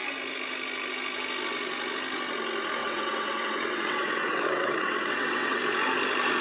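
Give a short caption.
Radio-controlled 6x6 truck running through deep snow, its motor giving a steady hum.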